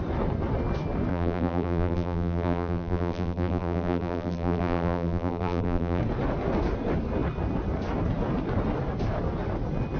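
Steady wind rumble on the microphone over motorcycle riding noise, engine and tyres on asphalt, while moving through city traffic.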